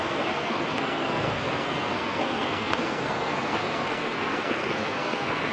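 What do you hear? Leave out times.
Shallow stream running over stones, a steady rush of water.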